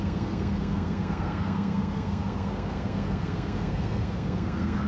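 Lake freighter Mesabi Miner's diesel engines running: a steady low drone with a deep hum.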